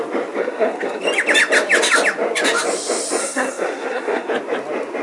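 Large-scale garden model steam train running, with a rhythmic chuffing sound. A quick run of high chirps comes about a second in, and a short hiss near three seconds.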